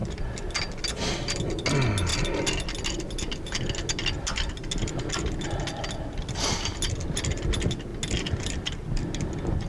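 Irregular light metallic clicks and a few scrapes from a slide-hammer seal puller being screwed out and worked inside the rear axle housing, spreading its two fingers to catch the old axle seal.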